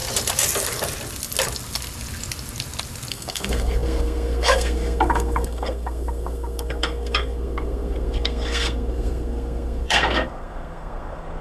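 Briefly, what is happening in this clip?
An egg sizzling as it fries in a pan, with a plastic spatula scraping and knocking against the pan.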